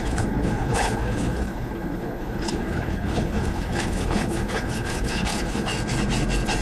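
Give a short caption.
Fillet knife cutting a fillet from a small bluegill and sliding between the meat and the skin on a wooden cutting board: a run of short rasping, scraping strokes of the blade against fish and board.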